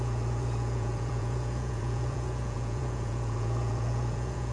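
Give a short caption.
Diesel engines of a JCB 3DX backhoe loader and a Sonalika 42 DI RX tractor running steadily side by side, a deep even drone.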